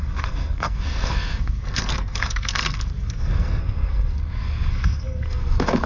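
Fishing rods and reels being picked up and carried, their blanks and reel parts clicking and rattling in a scatter of small clatters, thickest about two seconds in, over a steady low rumble.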